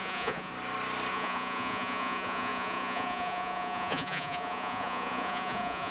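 Small gas engine of a log splitter running steadily, its note shifting now and then as the splitter works, with a few sharp cracks of wood splitting.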